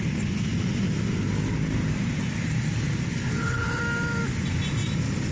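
Steady drone of many motorcycle engines passing in a long column, with a horn sounding for about a second about three and a half seconds in.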